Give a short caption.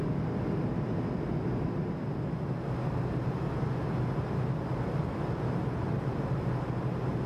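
Steady cabin noise of an Airbus A220 in cruise: the rush of air past the fuselage and the drone of its Pratt & Whitney PW1500G geared turbofan engines.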